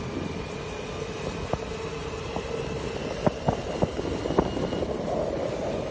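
A moving vehicle's engine and road noise: a steady drone with a faint hum. About halfway through come a few sharp knocks or rattles.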